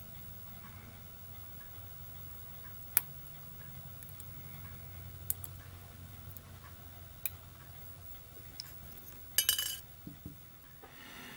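A reground No. 18 chisel blade in a hobby knife pressing through the tabs of a brass photo-etch fret: a few sharp single clicks, seconds apart, the loudest about two and a half seconds in. Near the end comes a short clatter of metal clinks.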